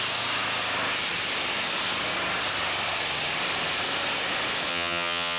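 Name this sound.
tractor engine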